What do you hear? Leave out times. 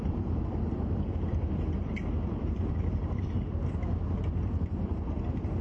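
F-22 Raptor's twin Pratt & Whitney F119 turbofans, a steady low jet rumble during its flying display, without a clear build-up or fade.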